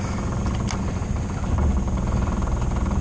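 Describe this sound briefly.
Boat motor running steadily at low speed with a low hum.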